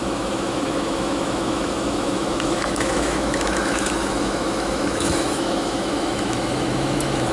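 Steady mechanical room hum with a few low tones under it, broken by a few faint short clicks.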